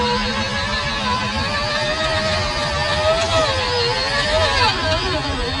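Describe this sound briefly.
Electric drive motor and gearbox of a 1/10-scale Traxxas TRX-4 RC crawler whining as it climbs slowly over rocks, the pitch wavering up and down throughout.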